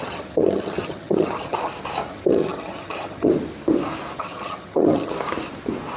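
Marker pen writing on a whiteboard: a string of short, irregular taps and strokes as letters and numbers are written.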